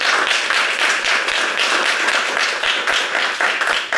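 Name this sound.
applause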